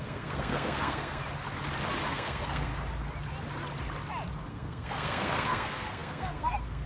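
Small lake waves lapping and washing against the shore, swelling and fading about every three seconds, over a low wind rumble on the microphone.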